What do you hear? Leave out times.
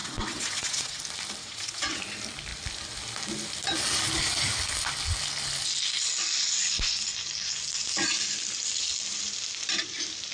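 Raw peanuts frying in oil in a wok with chillies, shallots and garlic: a steady sizzle, stirred with a spatula that scrapes and knocks on the pan in many sharp clicks. The sizzle is still going, so the peanuts are not yet done; they are fried until it dies away.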